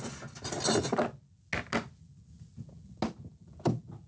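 A small baking pan scraping and clattering as it is slid into a light-bulb toy oven, followed by a few separate sharp clicks.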